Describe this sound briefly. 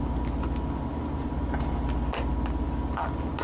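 A few scattered sharp clicks and taps of a small cardboard toy box being handled and opened by hand, over a steady low hum.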